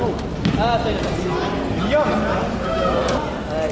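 Several people's voices talking and calling out in a large hall, with a few short sharp knocks.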